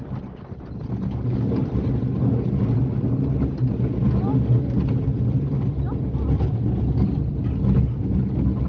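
Roller coaster train being hauled up a lift hill, with the lift drive running as a steady low mechanical drone. Near the end a rider's voice rises and falls in a whoop.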